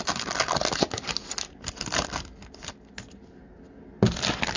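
Foil wrapper of a Bowman Chrome trading-card pack crinkling as it is torn and peeled open, then crinkling again in a second short burst a little after three and a half seconds in.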